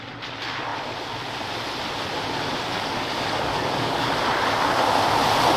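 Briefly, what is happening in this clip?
Toyota Tacoma pickup driving through a muddy puddle, its tyres splashing and churning the water, with the engine running low underneath.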